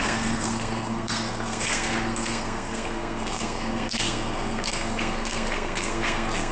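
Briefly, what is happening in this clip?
Close-up eating sounds of rice and curry eaten by hand: chewing and lip-smacking with wet squishes of fingers mixing rice on a plate, as many short irregular clicks. A steady low hum runs underneath.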